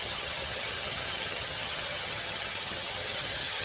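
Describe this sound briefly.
Canister wet-and-dry vacuum cleaner running steadily: a dense rushing noise with a thin, steady high whine over it.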